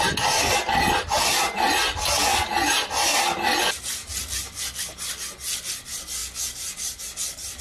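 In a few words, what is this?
file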